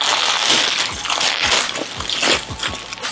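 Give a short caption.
A plastic poly mailer bag crinkling and rustling as it is handled and opened, a dense run of irregular sharp crackles.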